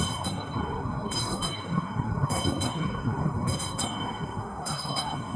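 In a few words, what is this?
crossing bell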